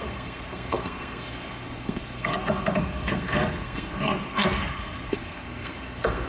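Steel parts of a belt-grinder table frame handled and fitted together: light scrapes and clinks as a long hinge bolt is pushed through, with a sharper metal click about two-thirds of the way in and another near the end.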